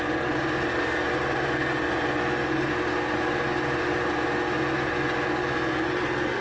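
Electric stand mixer running at a steady speed, its motor giving an even whine as the beater mixes flour, salt and butter in a stainless steel bowl.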